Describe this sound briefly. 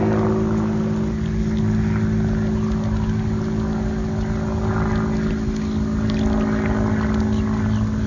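Steady low motor hum, with a fast, high-pitched pulsing trill running over it.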